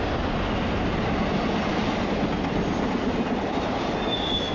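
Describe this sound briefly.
Double-stack intermodal freight train's well cars rolling past at speed: a steady rumble of steel wheels on the rails.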